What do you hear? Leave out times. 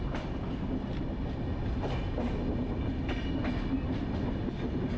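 Wheels of the 11071 Kamayani Express passenger coaches rolling over the track and clattering across points as the train changes tracks, irregular clusters of sharp clicks and knocks over a steady rumble.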